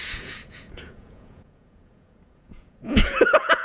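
A sharp breath of air into a microphone at the start, fading within about a second, then about three seconds in, men break into loud laughter, in quick repeated bursts.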